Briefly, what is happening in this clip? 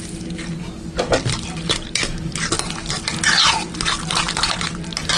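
A metal fork stirring chunky guacamole in a bowl. The tines click and scrape against the bowl over and over, with a few longer wet swishes.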